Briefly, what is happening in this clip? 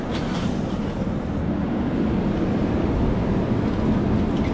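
Food sizzling in a hot pan, with a few sharp utensil clicks.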